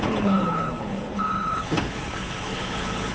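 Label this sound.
reversing alarm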